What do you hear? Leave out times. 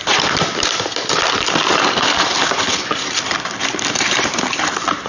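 Plastic packaging and bubble wrap crinkling as hands handle and open a plastic pouch.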